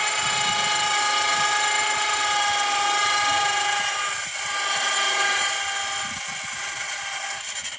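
A homemade log crane's winch motor runs with a steady whine as it lowers a log block held in log tongs. It starts abruptly, dips slightly in pitch and level about halfway through, and cuts off about seven and a half seconds in.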